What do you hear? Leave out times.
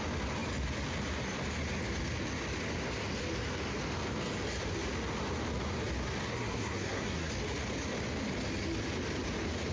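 Tank cars of an ethanol freight train rolling past close by: steel wheels on the rails make a loud, steady rolling noise that does not let up.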